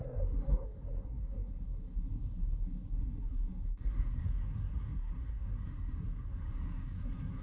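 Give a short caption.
Deep, steady low rumble.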